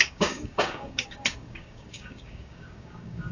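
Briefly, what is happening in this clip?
Light clicks and taps of small metal jack parts and hand tools being handled.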